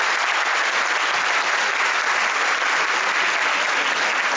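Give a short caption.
A large audience applauding steadily, a long unbroken round of clapping in response to a speech.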